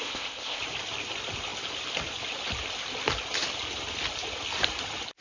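Steady rushing hiss of a small stream, with a few soft crunching footsteps on dry leaves and twigs scattered through it.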